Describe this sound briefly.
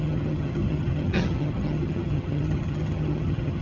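Video slot machine spinning its reels on repeated spins.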